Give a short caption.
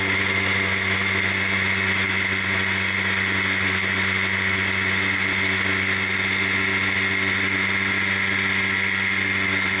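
Homebuilt experimental ultralight aircraft's engine and propeller droning in flight, heard from inside the enclosed cockpit, holding a steady pitch throughout.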